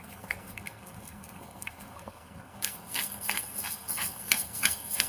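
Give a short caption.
Wooden spoon stirring a creamy sauce in a nonstick frying pan, with scattered scrapes and taps against the pan.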